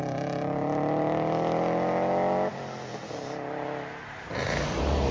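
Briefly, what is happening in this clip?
Modified cars pulling away one after another, each engine revving up in rising pitch as it accelerates past.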